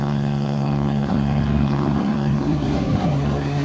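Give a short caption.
Forklift engine idling steadily.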